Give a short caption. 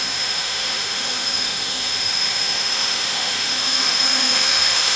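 Align T-Rex 450 electric RC helicopter with a four-blade scale rotor head hovering low: its motor and rotors give a steady high whine that swells and eases slowly.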